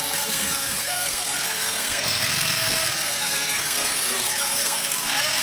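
Handheld angle grinder running against a sheet-metal panel: a steady motor whine under a harsh grinding hiss that swells about one and a half seconds in and again about four and a half seconds in as the disc bites harder.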